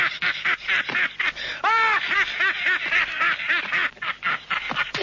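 An old man cackling with laughter: a long, rapid run of short, high-pitched 'ha' bursts, about three or four a second, loudest about two seconds in.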